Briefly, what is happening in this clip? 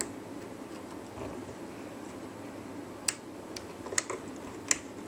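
Irregular light clicks and taps of a plastic hook tool and rubber bands working on the pegs of a plastic band loom, over a faint steady background hum.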